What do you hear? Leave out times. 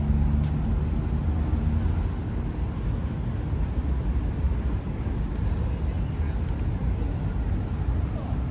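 City street ambience: a steady rumble of road traffic with passers-by talking.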